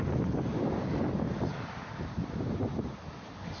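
Wind buffeting the microphone: a rough, uneven low rumble that eases off about three seconds in.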